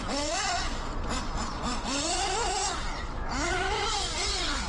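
Alpha .21 five-port nitro engine in an RC car revving up and easing off on the track, its pitch climbing and falling about three times as the car accelerates and lifts off.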